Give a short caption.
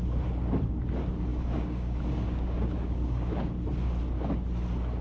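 Boat engine running at a steady speed with a constant low hum, under water splashing and rushing past the hull and wind buffeting the microphone.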